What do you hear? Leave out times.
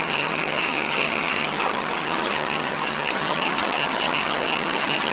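Fast river current rushing steadily.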